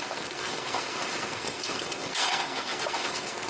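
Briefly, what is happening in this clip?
Kitchen clatter: irregular knocks and clicks as whole pollack are handled and shifted in a stainless-steel tray, over a steady hiss.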